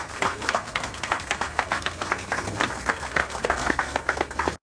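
A crowd applauding with dense, steady clapping that cuts off suddenly near the end.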